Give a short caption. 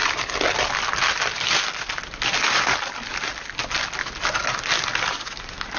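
Clear plastic packaging bag crinkling and rustling in the hands, with irregular crackles, as it is opened and laser-cut wooden pieces are pulled out of it.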